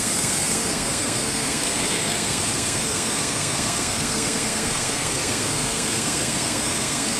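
Steady industrial noise at a hot strip mill's coiler: an even, unbroken rushing hiss, strongest high up, with no distinct knocks or tones.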